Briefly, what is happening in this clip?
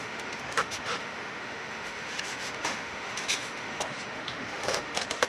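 Hand tools and loose metal parts clinking and knocking against a stripped classic Mini engine block: a dozen or so sharp clicks and clanks, irregularly spaced, over a steady hiss.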